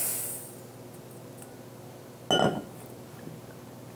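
Granulated sugar pouring into a pot with a soft hiss that fades out within the first second. About two and a half seconds in, a single sharp, ringing clink.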